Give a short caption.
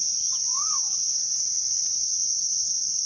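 Asian koel calling.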